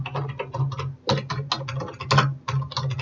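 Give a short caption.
Typing on a computer keyboard.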